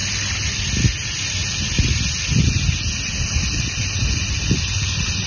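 Garden hose spray nozzle on its shower setting, spraying water steadily onto the roots of a clump of lettuce seedlings to wash the soil off, with the water splashing into a shallow saucer of water below.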